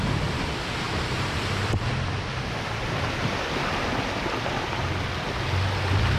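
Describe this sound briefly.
Off-road SUV engines running low as the vehicles wade up a shallow creek, over a steady rush and splash of flowing water.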